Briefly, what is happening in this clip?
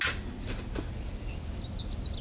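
Hand-operated pistol-grip oil pump can being worked to fill a motorcycle engine with oil, giving scattered sharp clicks from its trigger and can.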